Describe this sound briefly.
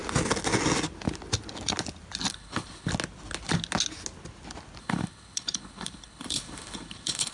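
Snap-off utility knife slitting packing tape and cardboard on a parcel, with paper and tape being peeled and torn away: irregular scraping rasps and sharp clicks.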